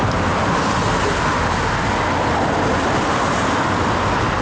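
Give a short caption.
Intermodal freight cars rolling across a steel girder bridge: a steady rumble and rattle of wheels and cars.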